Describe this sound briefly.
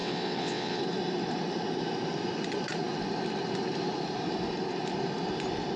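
Food frying in a pan on a propane camp stove.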